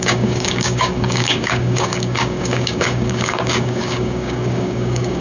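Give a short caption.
Glittery clear slime mixed with eyeshadow being pressed and poked by hand, giving sharp wet clicks and pops.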